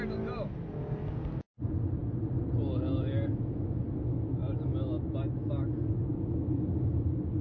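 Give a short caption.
Steady low road and engine noise inside the cabin of a car cruising on a highway.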